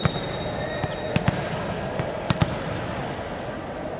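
A volleyball bounced on a hard gym court, with short thumps in pairs about a second apart. A high whistle tone trails off in the first second.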